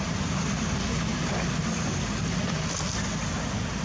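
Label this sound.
ambient noise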